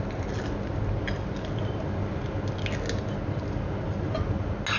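Crumbly khoya being scraped out of a glass bowl and dropping into a nonstick frying pan: faint soft squishing and crumbling with scattered small ticks, and a sharper clatter of taps near the end.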